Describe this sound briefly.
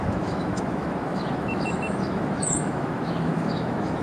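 Outdoor winter park ambience: a steady hum of background noise with scattered short, high bird chirps throughout, and a few sharper chirps or clicks standing out briefly.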